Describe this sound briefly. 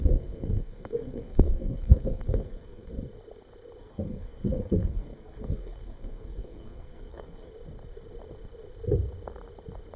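Muffled underwater rumbling with irregular knocks and bumps, like a camera in a waterproof housing being moved and handled in the water, over a faint steady hum.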